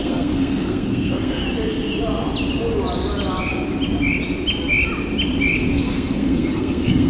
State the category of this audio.
Soundscapes > Nature